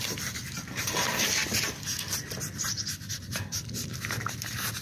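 Goat nibbling and chewing raw vegetable scraps, carrot peel and broccoli, from a hand: an irregular run of small crunches and rustles.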